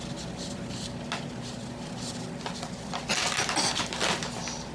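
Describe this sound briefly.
Plastic sheeting and cardboard rustling and crinkling as fabric-covered trim panels are handled and pressed down.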